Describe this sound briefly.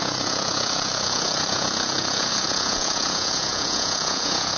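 A light twin-turbine helicopter with a fenestron tail rotor is running at idle on the pad: a steady turbine whine over the hum of the turning rotor.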